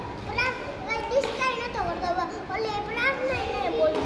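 A young child talking in a high voice, with other children's voices around him.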